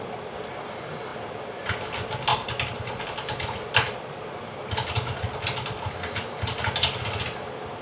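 Typing on a computer keyboard: two spells of quick key clicks, each about two seconds long, with a short pause between them.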